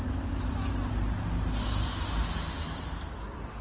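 Double-decker bus engines running with a low rumble, and a short air-brake hiss about two seconds in.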